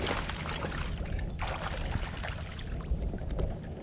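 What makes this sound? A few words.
kayak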